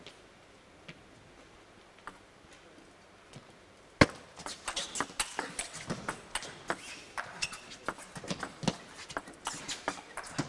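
Table tennis rally: the ball clicking sharply off rackets and table in a quick exchange, an attacker's hard hits against a defender returning from far back from the table. A few faint ticks come first, then the rally starts about four seconds in with its loudest hit and runs on at several shots a second.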